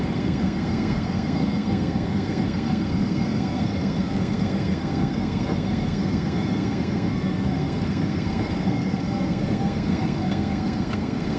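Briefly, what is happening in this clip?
Steady cabin noise of a Boeing 767-300 jet airliner on approach to landing: a low roar of jet engines and airflow with several thin whining tones held over it, the higher tones shifting slightly now and then.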